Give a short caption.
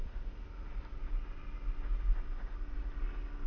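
A boat engine passing.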